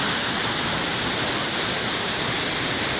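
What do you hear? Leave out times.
Waterfall pouring into its plunge pool: a steady, loud, unbroken rush of falling water.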